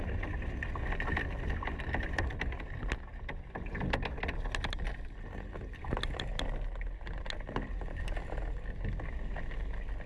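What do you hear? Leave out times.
Hobie Cat 16 catamaran sailing fast: wind buffeting the microphone and water rushing past the hulls, with a steady high whistle and scattered sharp ticks.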